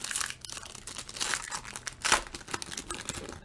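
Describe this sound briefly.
Foil trading-card pack being torn open and crinkled by hand: a run of sharp crackles and rustles.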